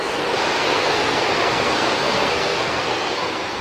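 Water rushing steadily through the open spillway gates of the Afobaka Dam as it releases excess water from an over-full reservoir. The sound eases slightly near the end.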